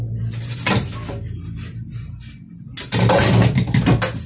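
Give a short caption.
Washing up at a stainless-steel sink.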